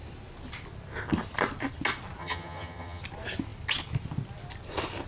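Wild passion fruit being torn open by hand and its pulp eaten off the rind: a scatter of short, sharp cracks and wet mouth sounds, with a quick run of fine ticks near the middle.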